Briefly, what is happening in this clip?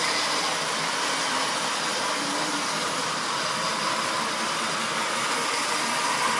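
Electric OO-gauge model train running along the track.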